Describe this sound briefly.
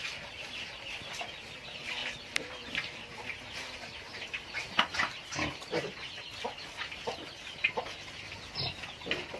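Wild boar piglets and a sow rooting and chewing food on a dirt floor, giving many small crunches and clicks, with chickens clucking.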